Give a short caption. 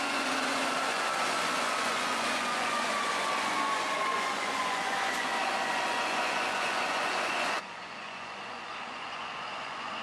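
Diesel locomotive running close by, a steady engine noise with high whining tones that drift slowly down in pitch.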